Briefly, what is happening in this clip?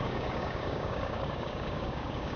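Scania G480's inline-six diesel engine idling steadily, heard from beside the truck.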